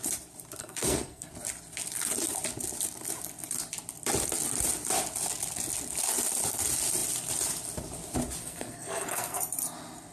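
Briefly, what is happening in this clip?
Yu-Gi-Oh! special edition card box being handled and opened: cardboard and plastic packaging rustling and crinkling.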